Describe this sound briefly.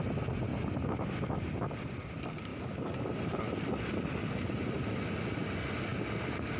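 Steady wind noise on the microphone of a moving two-wheeler, mixed with the rumble of its engine and tyres on the road.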